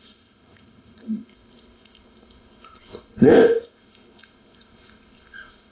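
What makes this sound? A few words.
puppy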